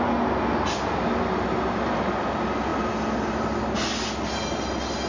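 Trinity Railway Express diesel-hauled commuter train passing close by, its locomotive engine running with a steady tone over the rumble of wheels on rail. Short bursts of high hiss come about a second in and again, longer, at around four seconds.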